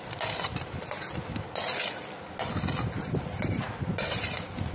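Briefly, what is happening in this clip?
Metal spoon stirring fried boondi into sugar syrup in an aluminium pot, and scooping more boondi from a steel plate.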